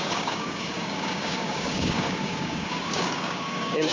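Steady background hum and hiss of a grocery store's air conditioning and refrigerated cases, with a faint thin steady whine through most of it.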